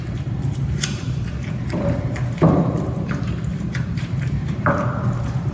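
Stone pestle pounding and grinding chiles in a volcanic-stone molcajete: sharp knocks about every two seconds, each with a short ringing tail, with soft wet crushing in between.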